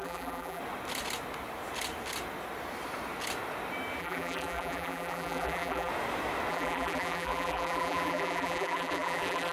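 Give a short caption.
Electric locomotive hauling a rake of unpowered Tobu 500 series Revaty cars past at close range.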